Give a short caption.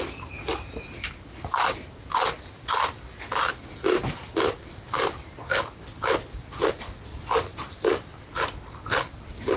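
A person chewing and crunching raw vegetables and green papaya salad close to the microphone.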